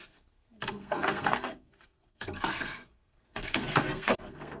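Metal scoop and scraper scraping across a large steel pan of thick hot candy syrup: three rasping scrapes about a second apart, then a steadier scrape near the end.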